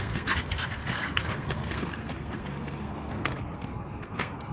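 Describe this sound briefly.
Scooter wheels rolling over a concrete sidewalk: a steady rumble with frequent short clicks and knocks as they run over the rough surface and joints.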